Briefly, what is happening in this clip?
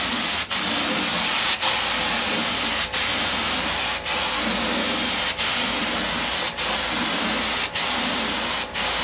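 Compressed-air paint spray gun spraying clear coat onto car wheels: a steady hiss in passes, each broken by a brief gap as the trigger is let off.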